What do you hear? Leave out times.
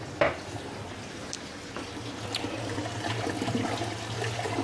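Kitchen tap running into a stainless-steel bowl of thinly sliced potatoes, with hands swirling them to rinse out the starch.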